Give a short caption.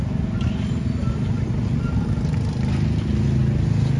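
A steady low rumble dominates, with a faint sizzle of fishballs deep-frying in oil in a steel wok and a few light clicks of the wire skimmer against the pan.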